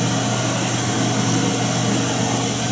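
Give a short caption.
A steady low electrical-type hum with an even hiss over it, unchanging throughout; no distinct event stands out.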